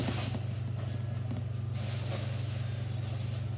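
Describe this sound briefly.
A few soft rustles and light clicks of hands handling food and its wrapping at a table, over a steady low hum.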